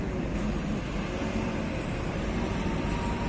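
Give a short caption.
Volvo FM12 heavy-haul tractor's straight-six diesel engine labouring under a 98-ton transformer load, its pitch climbing in a few steps as the rig pulls away.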